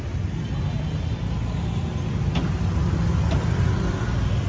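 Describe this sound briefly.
Street traffic.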